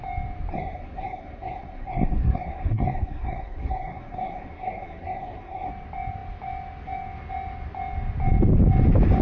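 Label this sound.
freight train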